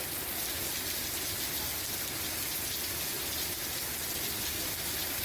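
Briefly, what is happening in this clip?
Heavy rain falling steadily on tiled pavement, an even, unbroken downpour.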